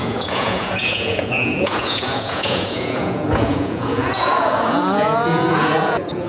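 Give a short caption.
Badminton doubles rally: rackets strike the shuttlecock again and again and feet land on a wooden court, echoing in a large hall over steady crowd chatter.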